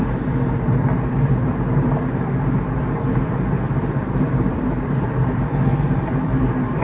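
Steady low mechanical hum with a faint click near the end.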